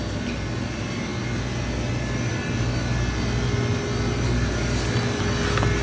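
Steady low hum and hiss of a shop's background noise, with no speech.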